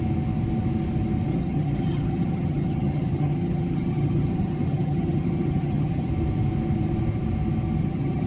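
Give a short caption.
Steady drone inside a jet airliner's cabin in flight: engine noise and rushing air, with a faint steady whine on top.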